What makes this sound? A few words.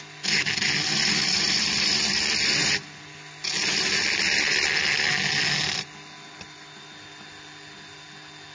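rotary tool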